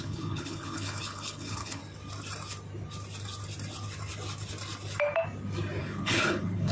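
Small bristle paintbrush scrubbing over a CCTV camera's circuit board to clean off dust: rapid scratchy brushing strokes. There is a sharp click with a brief ring about five seconds in.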